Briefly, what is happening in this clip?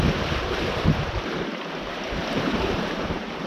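Small waves washing against a rocky sea shore.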